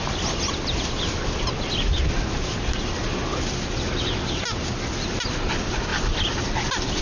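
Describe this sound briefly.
Rubber squeaky dog toys squeaking as English Springer Spaniel puppies chew and carry them.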